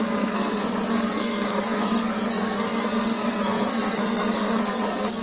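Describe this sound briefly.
Bridgeport milling machine's spindle running with a steady hum and a thin high whine while an 8 mm reamer is fed into the drilled bolt holes of a cylinder-cover casting.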